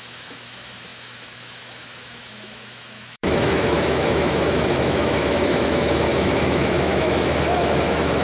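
Steady hiss of heavy rain. About three and a half seconds in it cuts suddenly to the much louder rushing of floodwater pouring through a yard.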